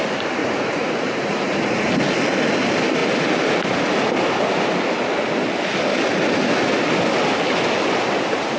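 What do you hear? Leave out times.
Sea waves breaking and washing up the beach.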